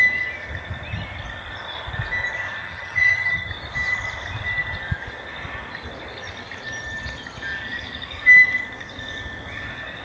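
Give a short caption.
Songbirds chirping: short high notes repeated over and over, with a thin trilling above them and a few louder calls. An irregular low rumble runs underneath.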